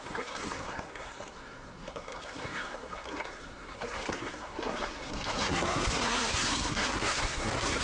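Water splashing and sloshing, building to a loud burst of splashing over the last few seconds, as a big hen salmon is brought in at the river's edge.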